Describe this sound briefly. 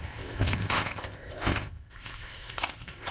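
Plastic-film-covered diamond painting canvas crinkling and rustling as it is unrolled and smoothed flat by hand, in irregular crackly bursts.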